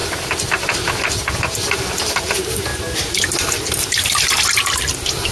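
Oil filter being spun off by a gloved hand, with a few light clicks. Motor oil then spatters and drips as the filter comes loose, about three and a half seconds in.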